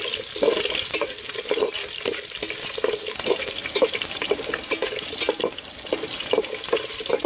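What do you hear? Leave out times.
Shallots, cumin seeds and peppercorns sizzling in hot oil in an aluminium pot, stirred with a metal ladle that scrapes and knocks against the pot's sides and bottom.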